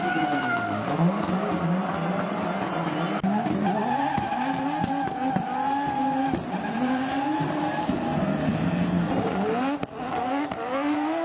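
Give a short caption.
Audi Sport Quattro S1 rally car's turbocharged five-cylinder engine revving hard, its pitch climbing and dropping in quick repeated cycles through the gear changes, with tyres squealing as the car slides on tarmac.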